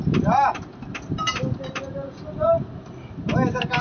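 Short, indistinct voice fragments with scattered light clicks and knocks, over a low background rumble.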